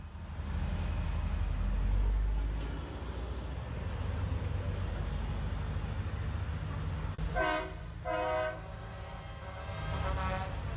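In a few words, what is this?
truck horn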